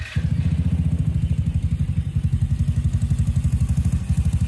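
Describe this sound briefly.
GY6 150cc four-stroke single-cylinder go-kart engine being electric-started off a jump-starter battery pack.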